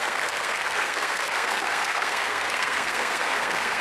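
Steady applause from many people clapping at once, an even, continuous clatter of hands.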